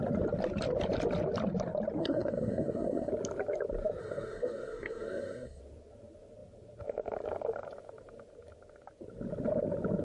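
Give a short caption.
Scuba diver's breathing heard underwater through the regulator.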